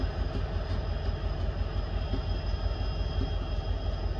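Union Pacific diesel-electric locomotives passing close by, their engines giving a steady, deep rumble, with a faint steady high-pitched whine over it.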